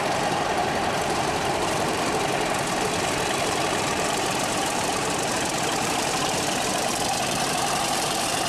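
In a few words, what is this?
diesel locomotive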